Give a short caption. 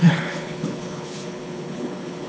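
A sheet of drywall knocking and scraping against the wall framing and metal door frame as it is forced into place, with a few short grunts.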